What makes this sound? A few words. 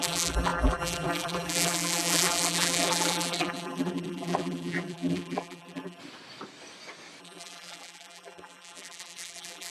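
steam locomotive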